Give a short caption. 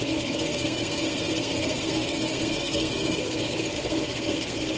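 Small-hole EDM drilling machine burning through stainless steel with a fine tube electrode: a steady high-pitched whine from the spark machining over the machine's steady hum.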